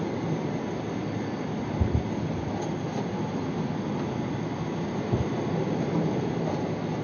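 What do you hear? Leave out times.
Passion fruit top-cutting and pulp-separating machine running steadily, a continuous mechanical whir.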